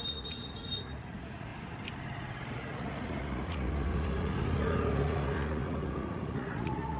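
Street traffic: a motor vehicle passes close by, its rumble building to a peak about halfway through and then fading. A few short sharp clicks sound over it.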